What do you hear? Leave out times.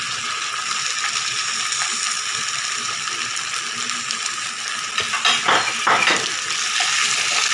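Chopped mutton sizzling in hot sesame oil and masala in a kadai while being stirred with a wooden spatula.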